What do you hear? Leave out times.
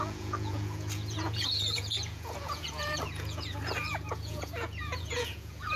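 A flock of hens clucking as they feed, with many short sharp taps of pecking at food on the ground, over a steady low hum.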